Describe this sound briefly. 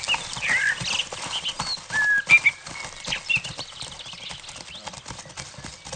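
Hooves of a herd of Iberian ibex clattering over rocks and stones as they move across a slope, a scatter of quick clicks and knocks.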